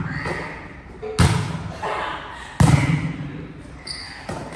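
A volleyball being struck back and forth between players: three sharp smacks about a second and a half apart, each echoing under the hall's roof, and a fainter hit near the end.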